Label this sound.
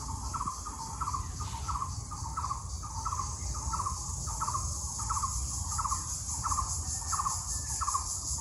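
insects and bird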